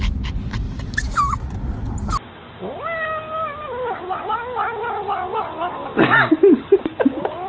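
A domestic tabby cat making a long, strange yowling caterwaul that wavers up and down in pitch for several seconds, with louder sharp cries a couple of seconds before the end. It is preceded by a quick run of short breathy sounds over a low rumble.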